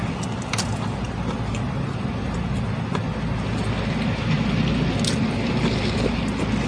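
Steady low hum of a car running, heard inside the cabin, with a few faint clicks of chewing.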